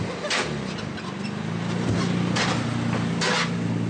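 Toyota Crown's engine running at low speed as the car rolls up close, its low steady note growing louder toward the end. Three short hissing noises come through it about half a second, two and a half and three and a half seconds in.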